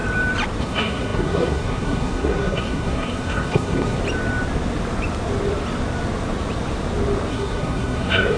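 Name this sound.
fallow deer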